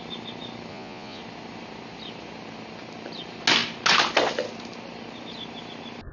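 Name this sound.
katana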